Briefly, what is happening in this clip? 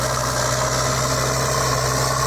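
Steady engine idling hum.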